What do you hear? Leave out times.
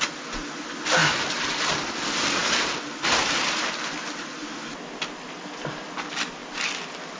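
Pork frying in oil, a steady sizzle with sharp pops and a few louder bursts now and then.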